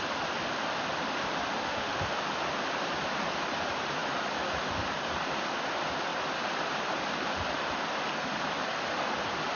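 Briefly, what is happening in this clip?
Stream water rushing over rocks and small rapids: a steady, even rush.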